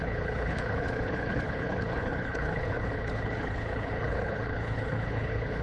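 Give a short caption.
Honda CRF trail motorcycle's engine running steadily at riding speed.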